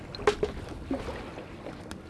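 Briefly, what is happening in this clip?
Metal camp cookware being handled: a metal mess tin, its lid and stove parts clinking and knocking against each other and the metal mesh table.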